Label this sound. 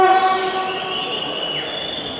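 horn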